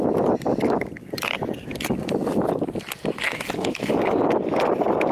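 Handling noise: the camera's microphone rubbing against a knitted scarf and jacket fabric, with scrapes and knocks as it is moved about, while the hiker climbs over a fence.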